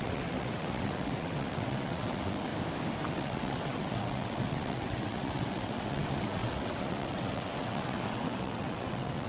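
Fast-flowing mountain stream rushing over rocks, a steady, even rush of water.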